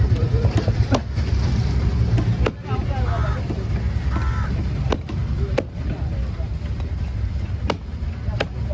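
Steel cleaver chopping through a trevally head on a wooden log chopping block: a series of sharp, unevenly spaced chops, about seven in all.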